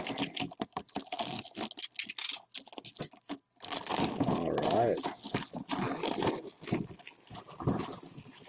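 Plastic shrink wrap on a cardboard box being slit with a box cutter and pulled off by hand: a run of crackling, crinkling and tearing plastic, busiest at the start and again in the middle, with a brief squeal of stretched plastic about four and a half seconds in.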